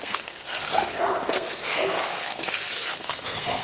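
Footsteps and the rustle of a jacket and the handheld camera while walking, with a few short, faint animal calls about one and two seconds in.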